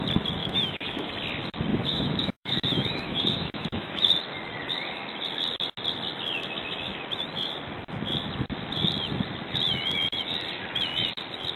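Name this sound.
bird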